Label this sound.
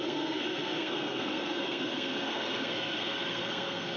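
film soundtrack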